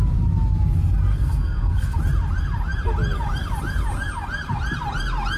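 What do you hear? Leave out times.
Low steady rumble of a vehicle on the move.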